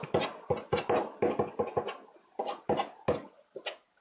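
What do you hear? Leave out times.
Soft pastel stick scratching in short, quick strokes on sanded pastelmat, faint.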